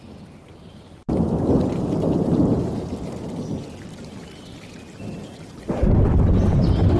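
Thunderstorm: steady rain patter with two rolls of thunder. The first starts abruptly about half a second in and eases off over a couple of seconds. The second, the loudest, comes about five and a half seconds in and rumbles on.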